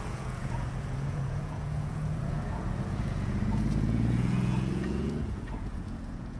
LA BAIGNOIRE DES AGITÉS/Athen's street pulse code
Athina, Greece